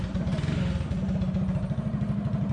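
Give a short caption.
Stock Predator 212 Hemi single-cylinder four-stroke mini bike engine idling steadily, running smoothly on a freshly fitted Mikuni VM22 slide carburetor.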